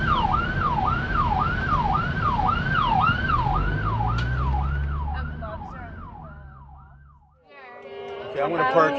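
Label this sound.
ambulance siren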